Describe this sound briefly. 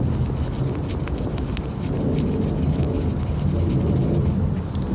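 Wooden mixing stick stirring and scraping two-part epoxy in a small plastic cup: a faint scratchy sound.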